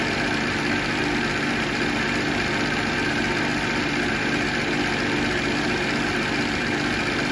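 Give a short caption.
Film projector running steadily: an even motor and fan hum that does not change.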